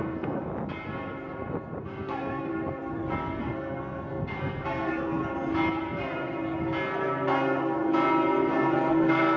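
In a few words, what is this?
church bell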